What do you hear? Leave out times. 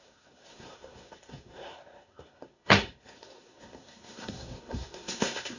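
Cardboard box and bubble wrap being handled and pulled apart.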